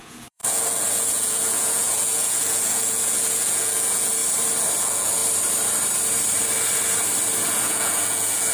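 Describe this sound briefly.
TIG welding arc running steadily.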